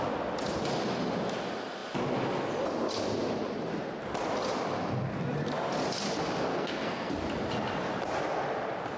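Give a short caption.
Skateboard wheels rolling loudly on wooden ramps, with repeated thuds and slaps of the board hitting the ramp surface.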